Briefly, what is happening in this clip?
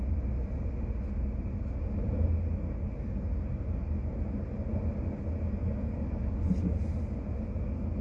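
Passenger train running at speed, heard from inside the carriage: a steady low rumble of wheels and running gear on the rails.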